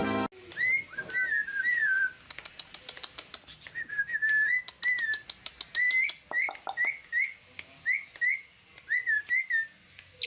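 Short whistled notes repeated in quick pairs and runs at about one pitch, with a patter of quick clicks, made to a tame Asian pied starling in its cage.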